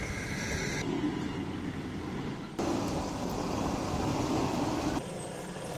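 A four-wheel-drive ute's engine and tyres crawling over a rocky bush track, in several short clips that cut abruptly from one to the next. A short high chirp sounds near the end.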